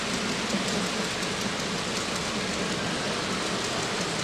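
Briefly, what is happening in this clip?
Model freight train rolling past on the layout's track: a steady rushing hiss of many small metal wheels running on the rails.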